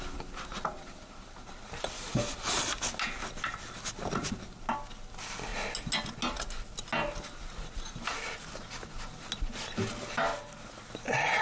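Hand tools working the bolts of an International Harvester 300 Utility's hydraulic control valve: a ratchet and wrench clicking, clinking and scraping on metal as the cover bolts are started and tightened, in scattered sharp clicks with a louder burst of noise near the end.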